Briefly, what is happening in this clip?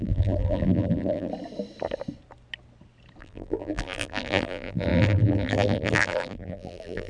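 Water sloshing and gurgling around a camera held just under the surface beside a boat hull, heard muffled through the submerged microphone in irregular surges, with a couple of sharp knocks.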